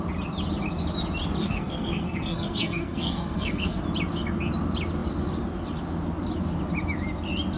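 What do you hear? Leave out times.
Wild birds singing and chirping.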